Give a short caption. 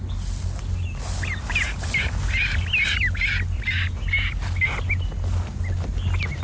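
A flock of domestic ducks and ducklings calling as they walk.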